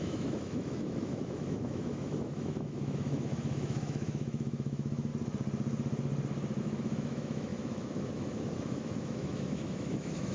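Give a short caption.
Motorcycle or scooter engine running steadily while riding through city traffic, with road noise.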